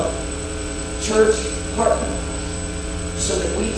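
Steady electrical mains hum in the recording, with a man's voice breaking in for a few short bursts of speech.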